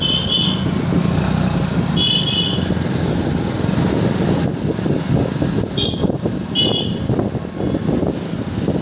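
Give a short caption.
Steady engine and wind rumble from a moving motorcycle in town traffic. Short vehicle-horn beeps come several times.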